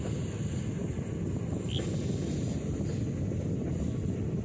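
A passenger train running along the track: a steady low rumble of coach wheels on the rails, mixed with rushing wind on the microphone, as heard from an open coach door. There is one brief high squeak about one and a half seconds in.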